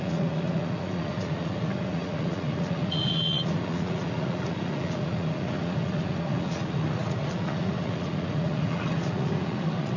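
John Deere tractor engine running steadily under load while pulling a Simba X-Press disc cultivator through worked soil, a low even drone. A short high beep sounds about two and a half seconds in.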